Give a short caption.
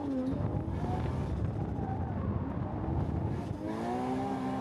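Drift car's engine heard from inside the caged cabin, revving up and falling back again and again as it slides through mountain-road corners, with the tyres skidding and squealing.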